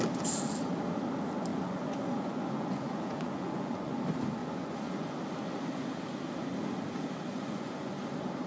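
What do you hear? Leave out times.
Steady road and engine drone heard inside a moving car.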